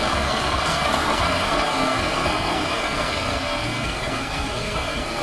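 Sump pump discharge water gushing out of a PVC pipe into a small, water-filled 50-gallon dry-well basin, splashing and churning steadily, with a low engine hum underneath.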